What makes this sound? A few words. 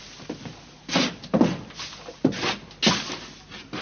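thuds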